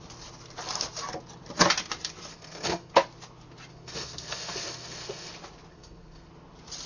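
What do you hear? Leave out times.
Trading-card boxes and foil card packs being handled on a table: scattered clicks and knocks of cardboard, with several bursts of crinkling from the foil pack wrappers.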